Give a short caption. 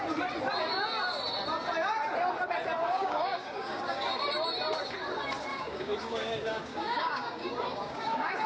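Several people talking and calling out at once, a steady babble of voices around a football pitch. Three short high whistle tones cut through it.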